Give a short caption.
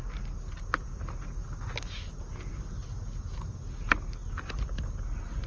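Outdoor handling noise: low wind rumble on the microphone and a steady high drone, with a few sharp clicks and knocks as the foam RC wing is handled.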